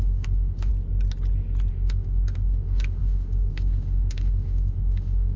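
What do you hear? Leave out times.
Heavy truck's diesel engine idling with a steady low rumble, while a fork clicks and scrapes against a glass baking dish as the food is stirred, in many short sharp ticks.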